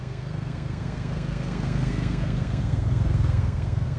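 A motor vehicle's engine passing, a low steady hum that swells to its loudest about three seconds in and then eases off.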